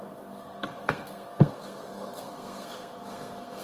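Eating-by-hand table sounds: three short knocks of fingers and dishes against plates and the tabletop, the last and loudest a little over a second in, over a faint steady hum.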